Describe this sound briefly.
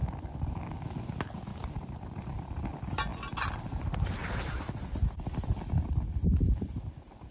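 Popcorn kernels popping in an aluminium mess tin on a gas canister stove: a few sharp, scattered pops, with a steady low rumble beneath.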